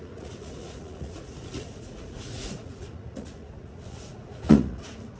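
Rustling and scraping of cardboard and packing material as things are lifted out of a large cardboard shipping box, with a few light knocks and one sharp thump about four and a half seconds in.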